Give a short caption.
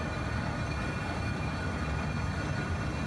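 A small steam switcher locomotive turning on a turntable.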